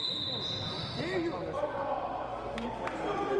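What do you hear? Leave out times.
Basketball being dribbled on a hardwood gym floor during a game, with sneakers squeaking and players and spectators calling out, all echoing in a large gym.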